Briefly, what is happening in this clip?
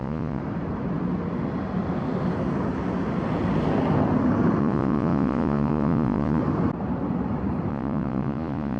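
Steady city traffic: cars passing close by on a paved road.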